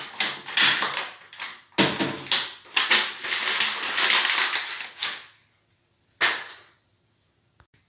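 A paper sign peeled off a whiteboard and crumpled up in the hands: crackling crunches for about five seconds, then one more short crunch near six and a half seconds.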